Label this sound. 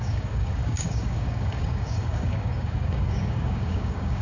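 fish splash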